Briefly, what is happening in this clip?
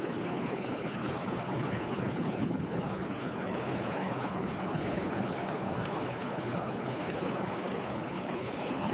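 Bombardier Dash 8 Q400 turboprop on final approach to land, its engines and propellers making a steady drone.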